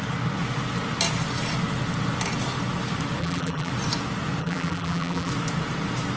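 Battered cassava and chicken balls deep-frying in hot oil in a wok: a steady sizzle of bubbling oil, with a few sharp clicks, the loudest about a second in.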